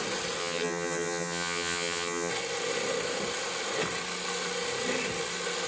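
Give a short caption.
Vertical key-duplicating machine running steadily, its spindle cutter milling a key blank while the tracer follows the original key, with a few small clicks.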